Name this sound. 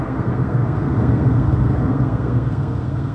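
thunder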